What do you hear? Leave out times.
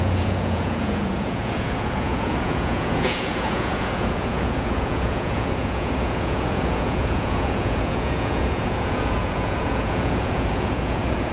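Steady city street traffic noise: engines running and tyres on the road.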